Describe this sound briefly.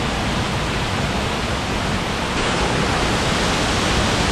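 Rushing water of a mountain waterfall, a loud, steady noise of falling water.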